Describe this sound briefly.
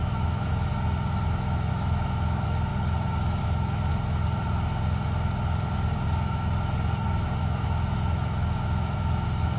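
Engine of a shed-hauling truck and trailer rig running at a steady idle: an even low drone with a faint steady whine above it.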